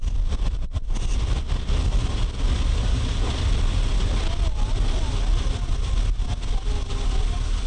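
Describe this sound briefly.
BMT BU elevated gate car running along elevated track: a loud, steady rumble of wheels and running gear.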